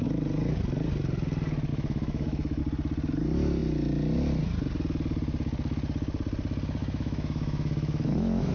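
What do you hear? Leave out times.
Dirt bike engine running under constantly changing throttle while riding a rough trail, its pitch rising and falling again and again.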